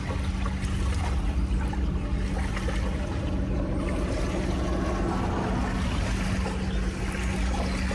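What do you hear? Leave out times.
Wind rumbling on the microphone.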